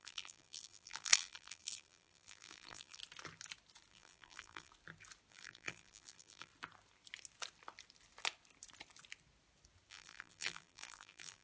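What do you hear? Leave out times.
Hands squeezing and kneading soaked mushy soap made from recycled soap scraps. The foamy soap mass makes wet squishing with dense, irregular crackling.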